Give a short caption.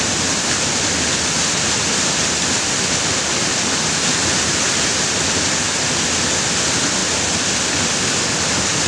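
Rushing water of a waterfall or stream, a steady, even rush that does not change, heavy in hiss.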